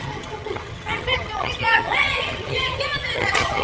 Plaza el Descanso, Valparaíso, Chile - school kids playing
Plaza el Descanso, kids from the nearby school playing and training. During daytime, the place is used as a sort of schoolyard, for breaks and exercises.
Región de Valparaíso, Chile, 26 November 2015, 16:25